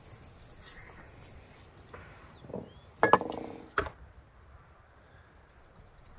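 Spoon clinking against an enamel bowl while stirring: one sharp ringing clink a little over two and a half seconds in, then a lighter knock just after.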